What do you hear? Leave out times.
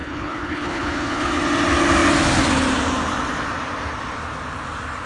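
A car passing on the road.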